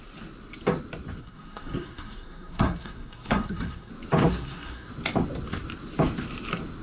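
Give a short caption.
Silicone spatula stirring scrambled eggs in a nonstick saucepan.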